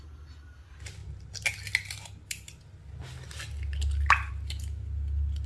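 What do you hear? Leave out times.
Food-preparation handling sounds in a kitchen: a scattering of sharp clicks and taps.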